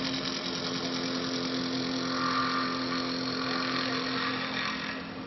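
Automatic CNC wood-turning lathe running, its motor giving a steady hum while the cutter shaves the spinning wood blank. The cutting noise drops away about five seconds in, leaving the motor hum.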